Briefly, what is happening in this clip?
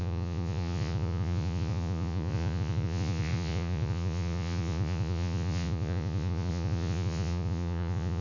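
Aquarium filter pump humming steadily at a low, even pitch, with a faint irregular crackle of moving water and bubbles over it.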